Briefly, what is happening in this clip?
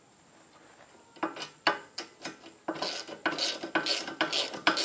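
Ratchet wrench clicking as a small rack bolt and its nut are tightened.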